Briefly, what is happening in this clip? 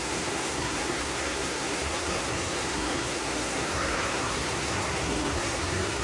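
Heavy rain pouring steadily, an even dense hiss.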